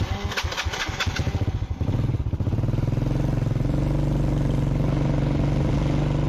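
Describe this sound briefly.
An old motorcycle engine is started.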